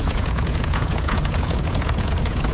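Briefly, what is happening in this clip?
Fishing boat's engine running steadily under a constant rush of wind and spraying water at the stern.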